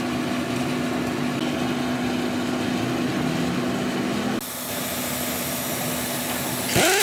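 A steady machine drone with one held tone runs through the first half, then drops away at a cut. Near the end a large pneumatic impact wrench starts up loudly on a wheel nut of a wheel loader's rim, its pitch sweeping up and down as it spins.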